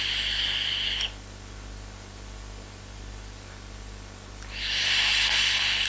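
Two long drags on a vape, air hissing as it is drawn through a rebuildable dripping atomizer (Ystar Freelander RDA) vaped straight off its top cap with no drip tip: one about two seconds long at the start, another about a second and a half long near the end.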